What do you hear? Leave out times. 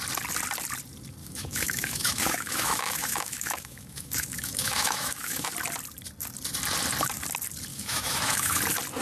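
Hands crumbling wet sand-and-cement chunks in a basin of water: irregular gritty crackles with dripping, trickling and sloshing water.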